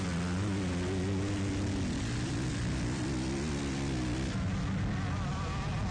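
Motocross dirt bike engine revving hard, its pitch rising and falling with the throttle. A higher-pitched engine note comes in near the end.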